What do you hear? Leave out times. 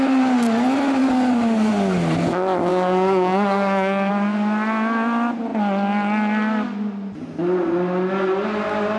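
Peugeot 309 GTI 16V rally car's 16-valve four-cylinder engine at full stage pace: the revs climb steeply again and again and fall back with each gear change and lift for the bends.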